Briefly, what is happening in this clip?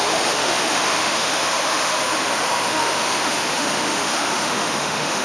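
Alstom Citadis tram running off along the track, with a few brief high wheel squeals over a steady rushing noise.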